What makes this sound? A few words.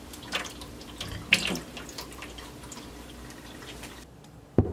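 glass jars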